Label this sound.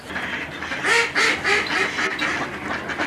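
duck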